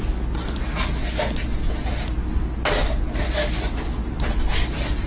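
Light handling noises from Pokémon trading cards being sorted: faint rustles and soft taps, with one sharper click about three seconds in, over a steady low hum.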